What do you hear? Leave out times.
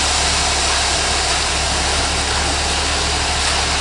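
Diesel engine of a ready-mix concrete truck running steadily during a pour, a constant low hum under a wide rushing noise.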